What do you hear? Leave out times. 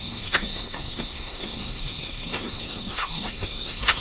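Insects chirping in a steady high chorus, with scattered small clicks and smacks of chewing and of a hand working rice on a plate.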